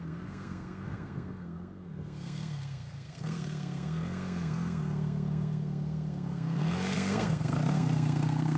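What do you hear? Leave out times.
Quad bike (ATV) engine running under throttle as it is ridden around a dirt track and over jumps, its pitch rising and falling repeatedly.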